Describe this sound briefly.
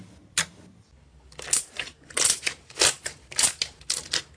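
Hands pressing and squeezing slime, giving a dense run of small sticky pops and clicks.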